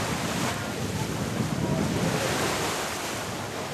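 Small sea waves breaking and washing up a sandy shore, with wind buffeting the microphone.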